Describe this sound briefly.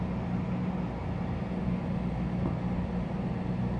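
A steady low machine hum, even in level throughout.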